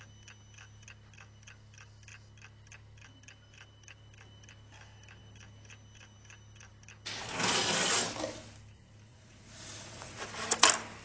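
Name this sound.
clock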